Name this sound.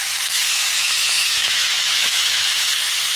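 frying bacon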